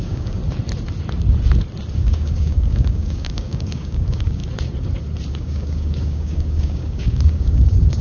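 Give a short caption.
Low flames of a prescribed ground fire burning through dry pine needle litter, giving scattered sharp crackles, over an irregular low rumble of wind on the microphone.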